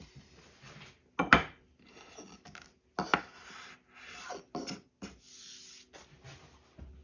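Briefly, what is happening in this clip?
Excess black wax knot filler being scraped and trimmed flush from an oak tabletop.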